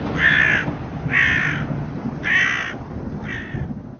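A crow cawing four times, about a second apart, the last caw fainter, over a low steady rushing noise.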